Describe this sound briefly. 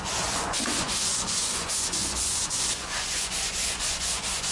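Cloth rubbing oil finish into bare wood in repeated wiping strokes, a rough swishing hiss, with a few light knocks.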